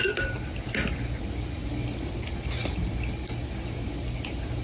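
A small plastic Hot Wheels monster truck toy dipped and moved in a bowl of hot water: soft squishing and dripping, with a few sharp little clicks in the first second, the loudest just before a second in, then fainter ticks.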